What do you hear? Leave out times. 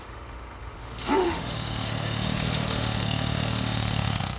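Dubbed heavy-truck engine sound laid over a toy tractor.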